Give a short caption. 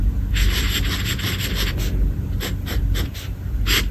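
Glass dip pen nib scratching on notebook paper in many short strokes as words and lines are written.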